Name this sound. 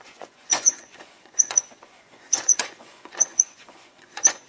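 toy conveyor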